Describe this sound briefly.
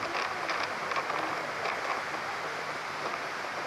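Strong storm wind rushing through trees and banana plants: a steady rush of thrashing leaves and branches, with many quick rustling flicks from the leaves.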